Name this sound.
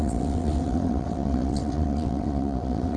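snack wrapper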